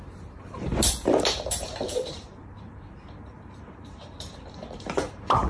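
Several sharp knocks and thumps: a quick cluster about half a second in, then two more near the end.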